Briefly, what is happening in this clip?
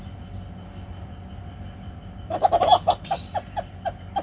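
Domestic chickens clucking.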